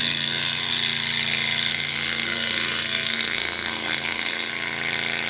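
Mega mud truck engine running steadily, a loud, even drone with no rise or fall in pitch.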